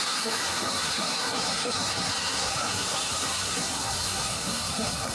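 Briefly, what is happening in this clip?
Narrow-gauge steam locomotive working a train.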